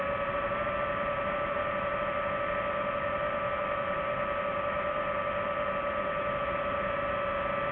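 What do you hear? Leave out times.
A drone's motors and propellers whining steadily in flight.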